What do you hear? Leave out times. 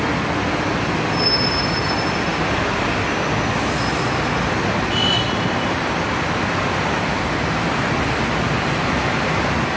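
Steady roar of heavy city street traffic heard from above.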